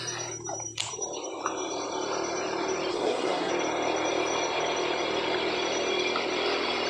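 Shimano SLX baitcasting reel: a short whir of the spool as the lure is cast, a sharp click about half a second in, then the reel wound steadily as the lure is retrieved.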